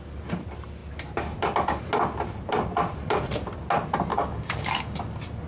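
Irregular run of small metallic clicks and light clatter, starting about one and a half seconds in, as a braided stainless heater hose and its clamp are fitted and tightened at an aluminum radiator.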